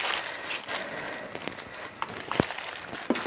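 Plastic poly bag crinkling and rustling as it is smoothed and slid into place for heat sealing, with scattered faint clicks and one sharper tap about two and a half seconds in.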